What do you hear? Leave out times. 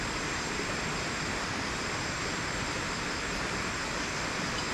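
A river flowing, a steady, even rush of water, with a faint high pulsing tone above it and a couple of tiny clicks.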